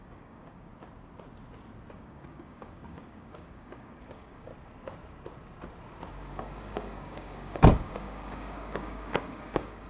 Berlin: Vermessungspunkt Friedelstraße / Maybachufer - Klangvermessung Kreuzkölln ::: 06.09.2010 ::: 00:47